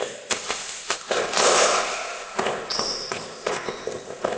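A cricket ball pitching on the net matting and then struck hard by the bat, a loud crack that echoes and fades slowly in the sports hall. Several lighter knocks and a couple of brief high squeaks follow.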